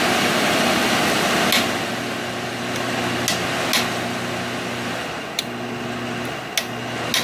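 1998 Gold Star (LG) 5,000 BTU window air conditioner running, a steady low hum under the rush of its fan. About six sharp clicks stand out over it.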